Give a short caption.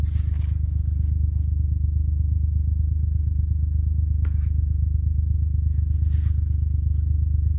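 A steady low hum under several brief rustles and tearing sounds: cucumber leaves and stems handled by hand, side shoots pinched off.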